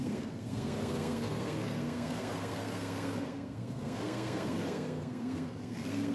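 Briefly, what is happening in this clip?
Monster truck engine revving hard, its pitch climbing and dropping again and again, with a couple of short lulls.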